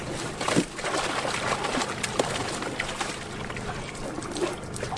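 Water sloshing and splashing in a plastic tub as live largemouth bass are moved from a bag into it and handled in the water.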